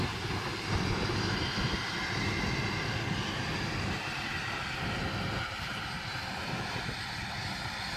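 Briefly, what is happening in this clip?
FMWorld WD115 Pro tracked rice combine harvester running under load as it cuts and threshes lodged rice: a steady engine drone over dense mechanical noise.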